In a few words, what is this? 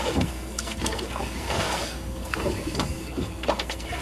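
water lapping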